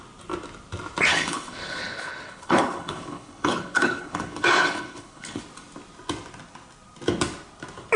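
Victorinox Swiss Army knife can opener pushed forward through the lid of a tin can, cutting in a series of short, uneven metal scraping strokes. A person's breath is heard near the end.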